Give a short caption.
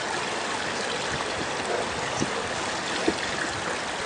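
Small shallow stream running steadily over stones.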